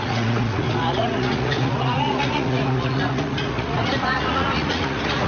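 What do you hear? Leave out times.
Voices chattering over a steady low hum.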